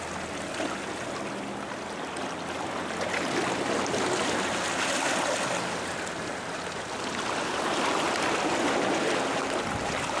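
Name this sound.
water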